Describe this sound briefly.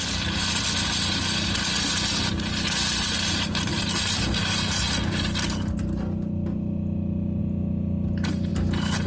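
Camper van pressure water pump humming steadily while water and air spit and hiss from the open hot tap, purging air from the newly plumbed calorifier hot-water system.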